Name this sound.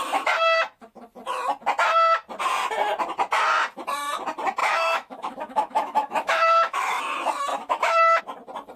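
chicken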